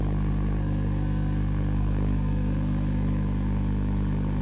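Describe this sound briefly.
Steady electrical mains hum with a constant static hiss over it, unchanging throughout; no bird calls or other sounds stand out.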